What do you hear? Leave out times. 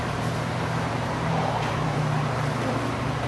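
Steady low mechanical hum of commercial kitchen equipment.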